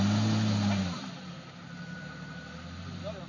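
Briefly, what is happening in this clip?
Jeep Cherokee XJ engine revving again and again under load as it tries to climb a muddy creek-bed ledge.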